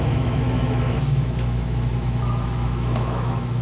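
Steady low hum with a faint click about three seconds in.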